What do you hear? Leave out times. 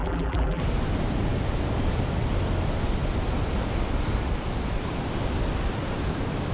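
Strong wind buffeting the microphone over ocean surf breaking below, a steady, loud rushing noise with no pauses.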